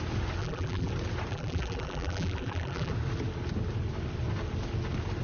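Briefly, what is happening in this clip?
Heavy rain pattering on a car's windscreen and body, heard inside the cabin, over a steady low rumble of engine and tyres on the wet road.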